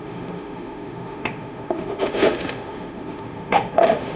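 Small kitchen handling sounds as cumin seeds are tipped from a plastic spoon into a glass mixing bowl of flour: a few faint ticks and a soft rustle, then one sharp tap about four seconds in.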